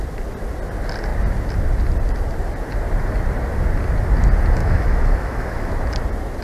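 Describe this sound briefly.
Wind rumbling on an outdoor nest-cam microphone, rising and falling in gusts, with a few faint ticks.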